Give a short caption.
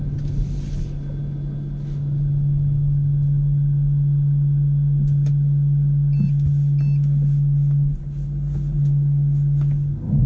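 Tesla Model S P100D heard from inside the cabin.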